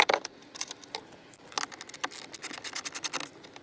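Irregular light clicks and scrapes of a T-handle driver backing out 7 mm screws from the plastic dashboard panel.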